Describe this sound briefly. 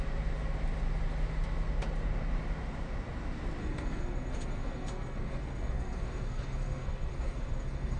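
Y-train diesel railcar running, heard from the driver's cab: a steady low engine hum whose pitch shifts, with occasional clicks and rattles.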